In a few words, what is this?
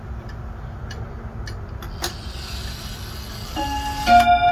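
wall clock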